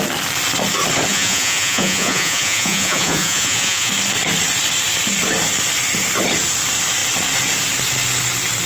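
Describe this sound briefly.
Boiled potato pieces sizzling steadily in hot oil in a metal kadhai, with repeated scrapes and clinks of a metal spatula against the pan as they are stirred.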